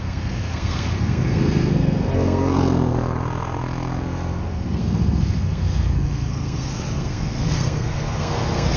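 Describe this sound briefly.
Motorcycle engines running on the move, a steady low rumble with the revs rising and falling several times as the bike accelerates and shifts.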